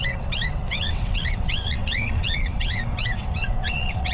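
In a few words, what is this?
animal chorus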